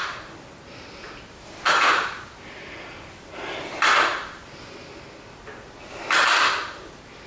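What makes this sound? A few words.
breathing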